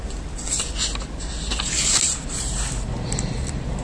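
Paper rustling as a page of a small pocket notebook is turned and handled, with one sharp click about two seconds in.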